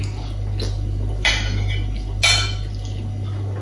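Eating with a metal spoon from a plate: light clicks and scrapes, with two sharper clinks of the spoon about a second apart, over a steady low hum.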